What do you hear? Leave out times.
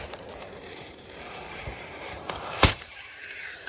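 Clear protective plastic film being peeled off the back of an iMac.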